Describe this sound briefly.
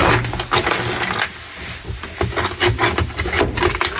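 A hand scraper scraping and chipping sound deadening, frozen brittle with dry ice, off a car's bare steel floor pan: dense rapid scratching and clicking as pieces crack away, with dry ice pellets rattling on the metal.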